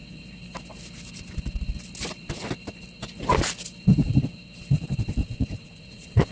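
Kitchen knife spreading cream across a sponge cake layer: intermittent soft scraping and crackling of the blade on cream and cake, with one sharp click near the end.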